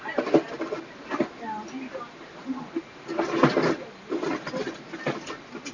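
Loose plastic Lego and Bionicle pieces being rummaged through: scattered clicks and short clatters, the sharpest a little past the middle.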